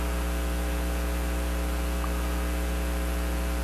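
Steady electrical mains hum, a low drone with a stack of higher overtones, unchanging throughout. There is one faint tick about two seconds in.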